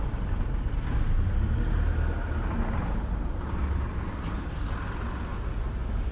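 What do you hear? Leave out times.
Street ambience dominated by the rumble of motor vehicles on nearby roads, rising and fading several times as vehicles pass.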